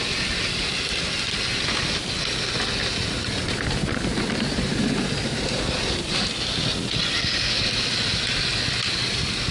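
Power Wheels Jeep Wrangler ride-on toy rolling over pavement: a steady gritty hiss from its hard plastic wheels, with scattered small clicks and crackles.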